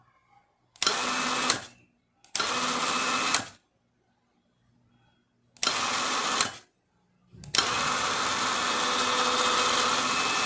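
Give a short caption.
A 12 V electric winch running in bursts at the press of its remote's buttons, its motor and gears driving the cable drum. Each run starts and stops sharply.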